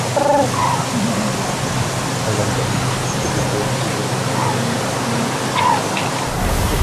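A few scattered calls from a passing flock of migrating common cranes, over a steady low hum. A low rumble comes in near the end.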